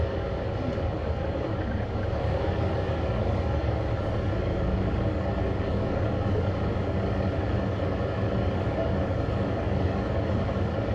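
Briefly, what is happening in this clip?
City bus driving, heard from inside the passenger cabin.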